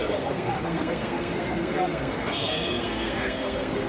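Crowd chatter: many people talking over one another at once in a steady din, with a brief high tone about two and a half seconds in.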